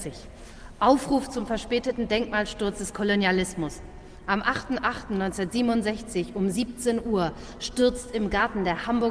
Echos unter der Weltkuppel 04a Wissmann Ostfront